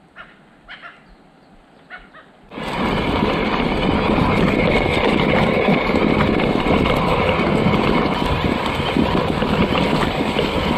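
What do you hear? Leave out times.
Mountain bike riding over an overgrown railway track: tyres rolling through grass and over the old sleepers, with constant rattling and bumping.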